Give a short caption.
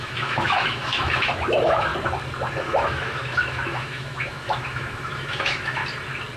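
Bath water sloshing and splashing in a bathtub as a clothed person shifts about in it, coming in irregular swells.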